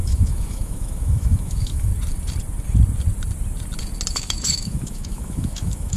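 Uneven low rumble of wind and water around a plastic kayak, with scattered light clicks and rattles of gear on board, a cluster of them about four seconds in.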